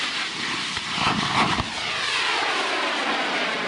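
Several high-power rocket motors (K and L class) burning after a simultaneous launch: a steady rushing roar with a whoosh that sweeps downward in pitch as the rockets climb away. A few sharp cracks come about a second in.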